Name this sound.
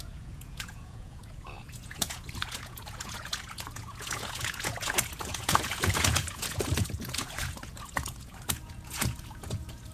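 fish flapping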